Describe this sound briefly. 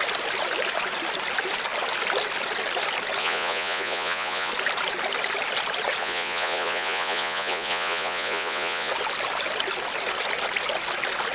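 Steady sound of running water, like a flowing stream, even and unbroken, thin and hissy with little low rumble.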